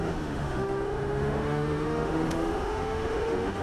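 Motorcycle engine pulling away under throttle: its pitch drops sharply about half a second in, climbs steadily for about three seconds, then drops again near the end and starts climbing, the pattern of upshifts through the gears.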